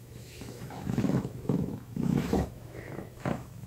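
Seven-week-old Maine Coon kitten growling in several short, rough bursts while mouthing a feather wand toy.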